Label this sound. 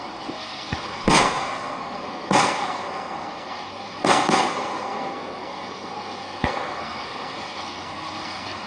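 fireworks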